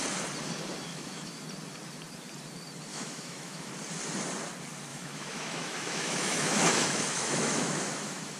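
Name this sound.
waves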